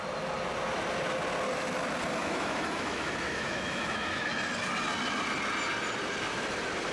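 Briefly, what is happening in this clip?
A long freight train of tank wagons and open wagons rolling past close by: a steady loud rush of steel wheels on the rails with clickety-clack over the rail joints.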